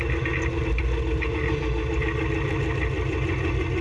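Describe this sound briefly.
Wind buffeting and road rumble on a camera mounted on the nose of a small electric race car as it drives, with a steady hum that slowly drifts up and down in pitch.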